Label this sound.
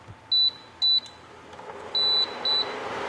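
induction cooktop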